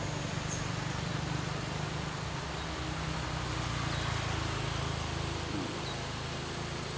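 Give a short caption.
Diesel engines of heavily loaded trucks running under load as they climb a steep grade: a steady low drone with road noise.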